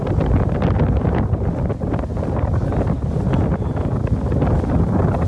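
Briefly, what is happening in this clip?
Wind buffeting the microphone on a moving boat, over the rush of water along the hull and wake. The gusts swell and fade.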